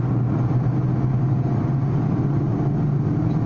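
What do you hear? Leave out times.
Airliner cabin noise during the climb after take-off: the steady rush of jet engines and airflow.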